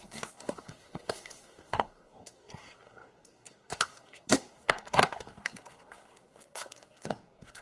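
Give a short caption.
Plastic wrapping crinkling and tearing in a run of sharp crackles and rips as a sealed box of hockey cards is unwrapped and its packs are torn open.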